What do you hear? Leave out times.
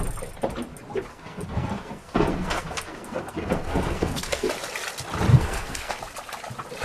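Water slapping and knocking against the hull of a small boat on choppy water, in irregular surges with a few sharper knocks, mixed with wind noise.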